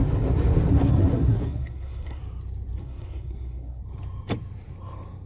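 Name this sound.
car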